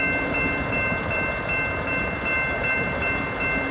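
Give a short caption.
Railroad grade-crossing bell ringing steadily with the crossing gates down, over the diesel engine of a Brandt road-rail truck running on the track.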